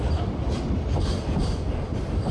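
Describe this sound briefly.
JR Freight DD51 twin-engine diesel-hydraulic locomotive approaching and passing, its engines running with a steady low drone that grows louder to a peak.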